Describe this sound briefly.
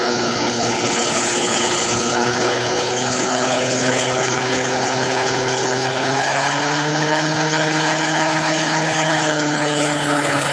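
Portable fire pump's engine running hard at high revs, pumping water through the attack hoses.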